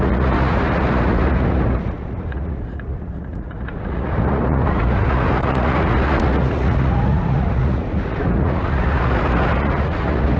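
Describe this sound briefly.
Wind rushing over the microphone of a hang glider's onboard camera in flight.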